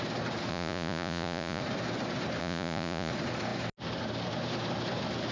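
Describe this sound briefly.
Combine harvester running in the field: a steady mechanical drone with some held tones.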